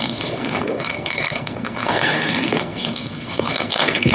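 Mostly near silence, with faint clicks and rustles of a small wallet being handled, more of them near the end.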